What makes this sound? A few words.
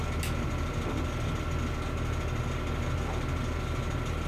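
machine hum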